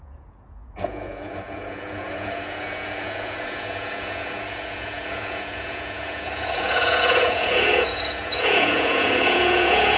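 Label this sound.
milling machine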